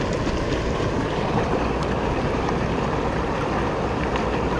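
Shallow river current rushing steadily around a wading angler's legs, an even rush of flowing water.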